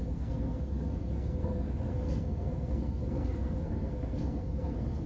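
Vande Bharat Express electric train running, heard from inside the AC chair car: a steady low rumble with a constant hum and a few faint clicks.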